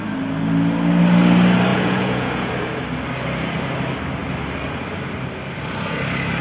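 A motor vehicle's engine rises in loudness, is loudest about a second in and then fades, over a steady mechanical hum.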